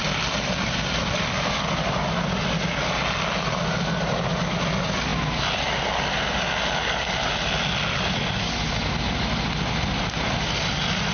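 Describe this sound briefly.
A fire engine's engine running steadily at pumping speed, a continuous low drone, while its pump feeds the hose lines.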